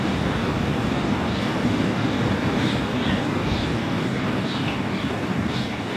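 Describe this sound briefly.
Steady seaside background noise of surf and wind.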